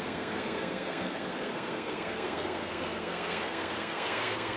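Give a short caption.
Freight wagons loaded with logs rolling past on curving track: a steady rush and rumble of steel wheels on the rails.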